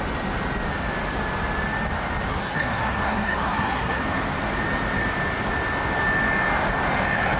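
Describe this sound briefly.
Airbus A319-112 jet engines on landing approach.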